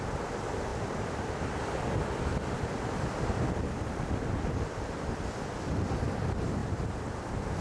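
Small surf waves breaking and washing up a sandy beach in a steady, continuous wash, with wind buffeting the microphone and adding a low rumble.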